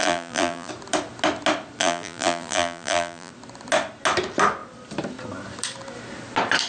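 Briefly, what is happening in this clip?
Hammer blows on the handwheel of a Hendey lathe's apron, metal on metal, trying to drive a handwheel that is stuck tight off its shaft.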